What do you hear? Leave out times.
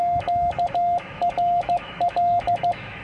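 Icom IC-703 transceiver's CW sidetone: a steady beep of about 700 Hz keyed in Morse code, four characters spelling "QRL?". This is the operator's query asking whether the frequency is in use before he transmits.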